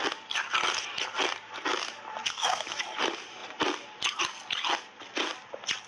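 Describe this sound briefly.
Hard frozen cola ice bars coated in matcha powder being bitten and chewed: a dense, irregular run of crunches and cracks as the ice breaks between the teeth.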